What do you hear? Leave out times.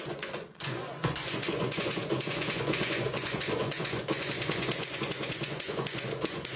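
Antique manual typewriter being typed on quickly: a fast, uneven run of key and typebar clacks.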